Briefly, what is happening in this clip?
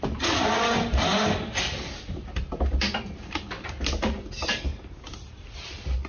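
Wire cutters snipping through the wiring inside a furnace: a string of sharp clicks and snaps at uneven intervals, with wires rustling and scraping as they are pulled out of the cabinet.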